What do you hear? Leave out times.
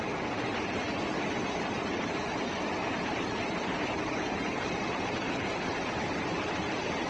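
Steady machinery noise of a ship's engine room in operation: a loud, even din with no breaks or separate knocks.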